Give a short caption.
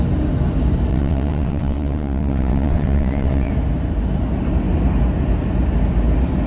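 Shinkansen bullet train running at speed, heard from inside the passenger car as a loud, steady low rumble.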